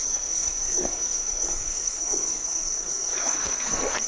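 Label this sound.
hippo splashing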